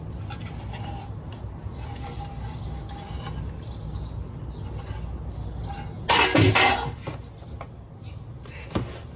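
A loud, brief clatter of hard parts knocking together with a short ringing, about six and a half seconds in, as computer parts are handled against the metal case; otherwise only a faint low room hum.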